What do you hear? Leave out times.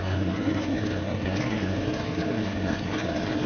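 Power tiller's single-cylinder diesel engine running steadily at idle.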